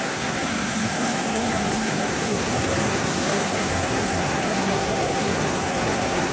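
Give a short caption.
John Deere 6135HF485 six-cylinder diesel engine of a Baldor 350 kW generator set running steadily, its sound unchanging throughout.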